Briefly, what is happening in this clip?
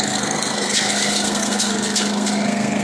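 Engine of a truck-mounted leaf vacuum running at a steady speed: a loud, constant drone with a strong steady hum.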